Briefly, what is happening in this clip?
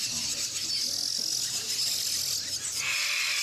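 Hand-fed nestling Bali mynas and other myna chicks begging for food in a box: a constant chorus of raspy, hissing calls repeated over each other.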